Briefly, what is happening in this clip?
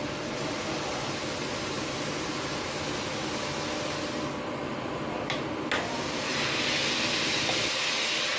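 Steady hiss and hum of a TIG welding setup, an inverter welding machine with a motorised welding carriage.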